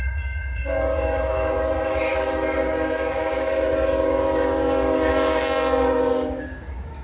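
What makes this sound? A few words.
train horn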